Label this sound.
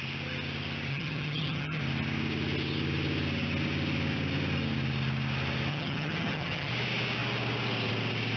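motor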